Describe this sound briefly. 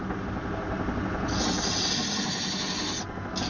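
Parting tool cutting a groove into a spinning wooden blank on a wood lathe: a steady scraping cut that breaks off and starts again several times as the tool is eased out and back in, over the steady hum of the lathe motor.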